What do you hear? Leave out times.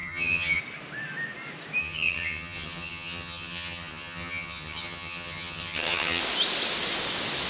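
Wild birds chirping and singing against a steady outdoor hiss, with the background changing abruptly a few times.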